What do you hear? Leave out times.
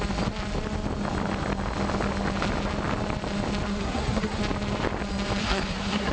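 Drone's electric motors and propellers humming steadily as it hovers high in the air, heard from a camera mounted on the drone itself.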